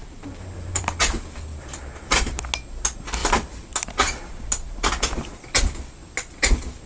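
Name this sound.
hockey gear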